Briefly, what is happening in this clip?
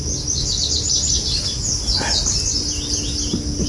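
A songbird chirping a quick run of short falling notes over a steady high-pitched insect trill.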